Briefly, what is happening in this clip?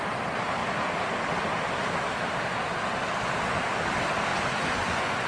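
Steady wash of ocean surf breaking on the shore.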